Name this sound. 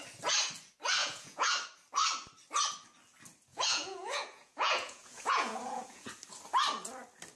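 dog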